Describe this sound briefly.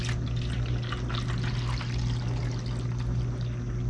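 Homemade grape juice being poured in a steady trickling stream, over a low steady hum.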